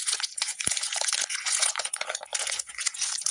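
Foil wrapper of a Pokémon trading-card booster pack crinkling and crackling as it is torn open by hand and the cards are pulled out.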